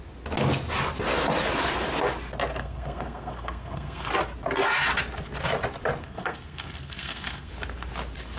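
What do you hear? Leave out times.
Packaging of an HO scale model railcar being opened and handled.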